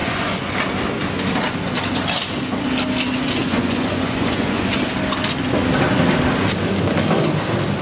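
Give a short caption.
Diesel engine of a Caterpillar 330D demolition excavator running steadily, with repeated cracking and crunching of concrete and clatter of falling debris as its crusher jaws bite into the building's floor slabs.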